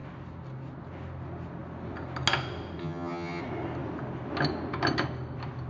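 A metal hand tool clinking against the sander's metal gear head while the bearing retaining clip is fitted. There is one sharp, ringing clink about two and a half seconds in, then a quick cluster of three clinks near the end, over a faint steady low hum.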